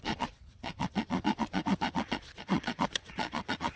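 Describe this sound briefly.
Victorinox Swiss Tool's wood saw cutting through a branch about 3 cm thick.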